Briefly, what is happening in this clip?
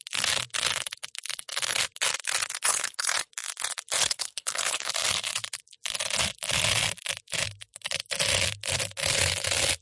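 Velcro hook-and-loop strips scratched and rubbed together close to the microphone, a dense crunchy crackle in many quick strokes with a few short pauses.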